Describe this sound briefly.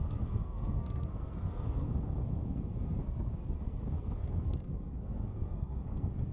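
Steady, loud airflow buffeting the microphone of a camera mounted on a hang glider in flight.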